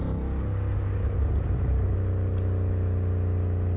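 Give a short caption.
2020 Ford Mustang's 5.0L V8 heard from inside the cabin while driving.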